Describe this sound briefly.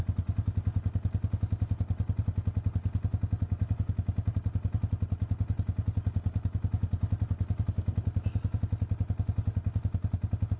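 Side-by-side utility vehicle's engine idling steadily.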